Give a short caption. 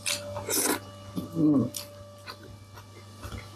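Eating noises at a meal.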